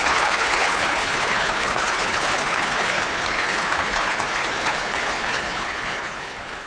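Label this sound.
applause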